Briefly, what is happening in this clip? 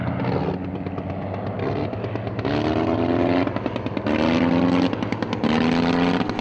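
A Sopwith Camel's original 160 hp Gnome nine-cylinder rotary engine and propeller in flight. The engine note steps and breaks in and out repeatedly, the way a rotary's power is worked by cutting the ignition.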